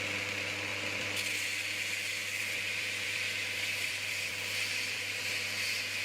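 Belt grinder motor running with a steady hum. About one and a half seconds in, the steel axe head is pressed onto the belt over the contact wheel and the hiss of steel being ground joins in, as the axe's profile is shaped. The grinding stops just before the end.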